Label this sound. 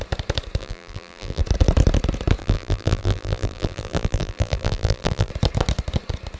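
cardboard box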